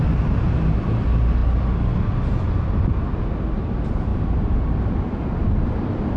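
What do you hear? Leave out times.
Street traffic: a steady wash of vehicles and road noise.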